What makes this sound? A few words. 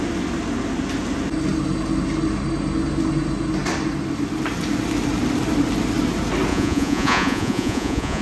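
frying oil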